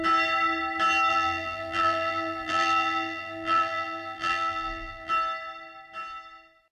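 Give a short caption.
Church bells of a three-bell peal (h', d'', e'') rung one at a time.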